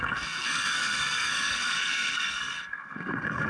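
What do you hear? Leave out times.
Scuba diver's regulator breathing underwater.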